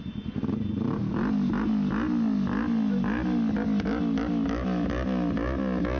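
Sport motorcycle engine running with the throttle blipped again and again, its pitch rising and falling in quick revs.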